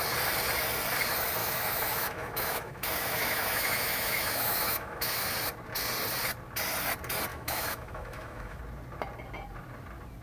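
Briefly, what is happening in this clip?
Aerosol spray can hissing in many spurts of cleaner onto rear drum brake shoes and their backing plate.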